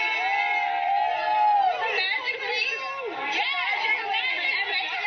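Fast, high-pitched, unintelligible chatter of a woman's voice, sped up, with the pitch jumping and bending rapidly.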